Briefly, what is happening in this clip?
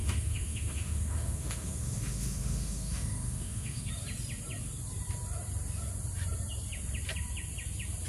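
Rural outdoor ambience.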